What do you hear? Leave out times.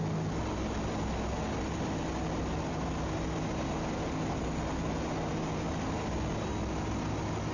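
Steady, loud drone of a B-17 Flying Fortress's four Wright R-1820 Cyclone radial engines and propellers in cruising flight, heard inside the nose compartment with a rush of air noise.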